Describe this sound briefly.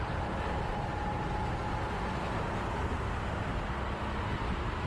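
Four-stroke rental go-kart engine heard from on board at racing speed, its note rising and falling with the throttle through the corners.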